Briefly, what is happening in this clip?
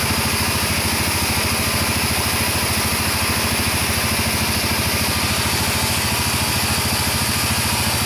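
Band sawmill running steadily, its blade sawing lengthwise through a sengon (albizia) log on the carriage: a constant machine hum under a strong high-pitched hiss.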